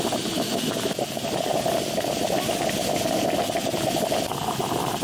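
Red chili hot pot broth boiling in a metal pot: a dense, steady bubbling crackle over a constant hum.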